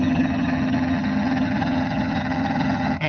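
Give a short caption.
Whippet growling, low and drawn out, with her teeth bared.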